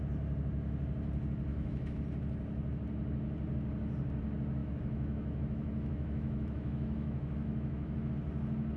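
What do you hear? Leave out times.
Mercedes-Benz Citaro facelift (O530) city bus engine running steadily on the move, heard from inside the passenger cabin as a low, even drone over tyre and road noise.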